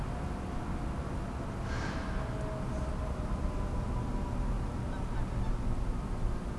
Berlin: Vermessungspunkt Friedel- / Pflügerstraße - Klangvermessung Kreuzkölln ::: 20.03.2011 ::: 04:20